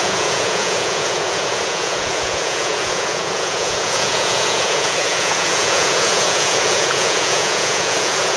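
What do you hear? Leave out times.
Surf breaking and washing up the beach: a steady rushing that swells and eases slowly in loudness.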